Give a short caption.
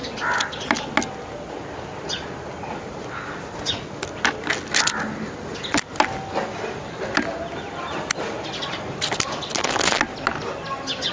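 Spotted doves and a collared dove pecking grain off a concrete wall top.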